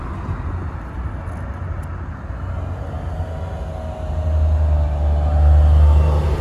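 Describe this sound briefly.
Road traffic passing close by.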